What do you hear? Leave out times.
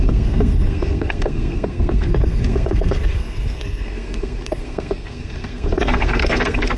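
Mountain bike descending a dirt and gravel trail: wind buffeting the helmet-mounted camera's microphone, with the tyres crunching over gravel and the chain and frame rattling over the bumps. The wind noise swells and fades with speed.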